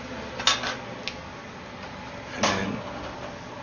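Kitchen room noise: a steady low hum with a few light clicks and clinks of dish handling about a second in, and one short louder sound a little past halfway.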